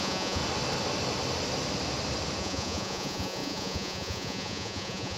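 Class 47 diesel locomotive's Sulzer V12 engine working hard as it pulls away with a train, heavy black exhaust showing it on full power, then passenger coaches rolling past on the rails. A loud, steady din that eases a little near the end.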